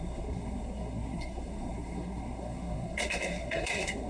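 A short clatter of clicks and knocks from kitchenware being handled, ending in one sharp knock, over a steady low hum of kitchen room noise.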